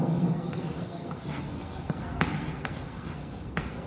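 Chalk writing on a blackboard: faint scratching strokes broken by several short, sharp taps as the chalk strikes the board.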